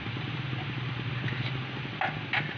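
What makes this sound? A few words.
gas burner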